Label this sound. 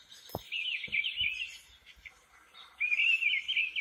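bird, sea waves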